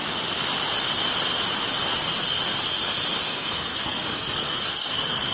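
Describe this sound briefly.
Handheld angle grinder with a cutting disc grinding the edge of a sink cut-out in a granite countertop: a steady high motor whine over a gritty grinding noise. The grinding noise drops away briefly several times while the whine carries on.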